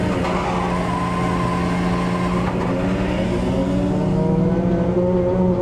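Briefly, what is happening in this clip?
Fishing boat's engine and hydraulic hauling machinery running under load.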